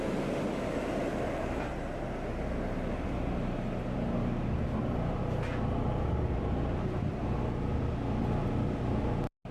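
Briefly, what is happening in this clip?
Steady road and engine rumble of a Marcopolo Paradiso 1800 DD G8 double-decker coach on a Volvo B450R chassis, on the move.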